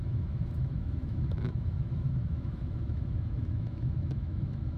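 Steady low rumble of engine and airflow noise inside the cabin of a Boeing 777-300 airliner in flight, heard from a window seat by the wing.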